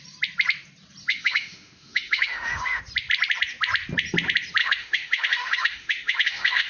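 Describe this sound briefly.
Many caged male quails (batair) calling together. Their short, sharp calls overlap and follow one another without a break.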